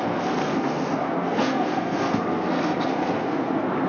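Chalk drawing on a blackboard, a couple of short strokes about one and a half seconds in and shortly after, over a steady background hum.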